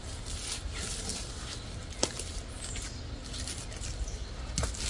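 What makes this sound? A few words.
climbing gear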